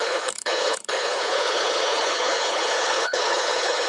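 Radio-style static hiss, a steady loud band of noise with brief dropouts, a few in the first second and one about three seconds in.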